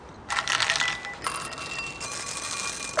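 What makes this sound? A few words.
pouring liquid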